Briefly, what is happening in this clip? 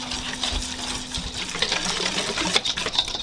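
Water poured from a steel bowl onto batter powder in a large stainless steel mixing bowl.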